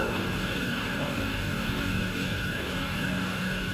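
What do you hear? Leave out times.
Steady hum of diesel bus engines running at a town-centre bus stop, with faint voices of passers-by now and then.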